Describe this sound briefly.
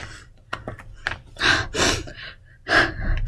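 A person sniffing a new plastic zip-top bag held to her nose: several breathy sniffs and breaths in and out, with a few faint clicks in between.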